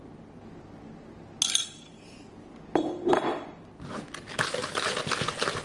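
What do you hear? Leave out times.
Metal hand whisk beating egg into creamed butter in a plastic mixing bowl.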